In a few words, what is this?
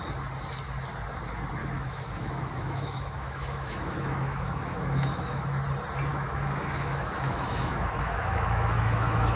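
silicone mold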